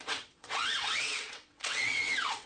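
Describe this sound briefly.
Festool TI 15 cordless drill boring into a timber post with a long auger bit.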